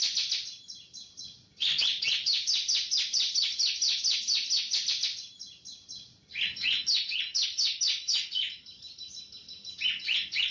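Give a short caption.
Bar-winged prinia (ciblek) singing loudly in about nine fast phrases of rapidly repeated sharp notes.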